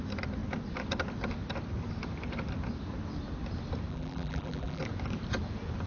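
Small, irregular clicks and taps of hand tools and metal parts being worked on a model airplane engine, over a steady low rumble.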